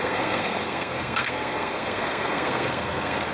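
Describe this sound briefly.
Steady cockpit noise of a large aircraft rolling down the runway after touchdown: an even rush of engine and airflow.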